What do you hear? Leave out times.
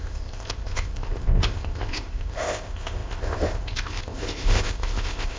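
A person chewing and biting into crispy lechon kawali (deep-fried pork belly) close to the microphone.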